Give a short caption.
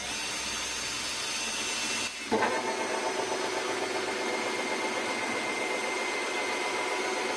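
Cordless drill with a hole saw cutting a hole through the wall of a plastic barrel. The motor runs at a steady whine under load, with the grating of the saw teeth in the plastic.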